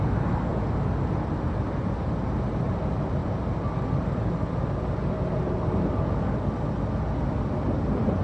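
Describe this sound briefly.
Ohio Central locomotive 2162's diesel engine running with its stone train, a steady low rumble that holds at an even level, with faint higher tones coming and going.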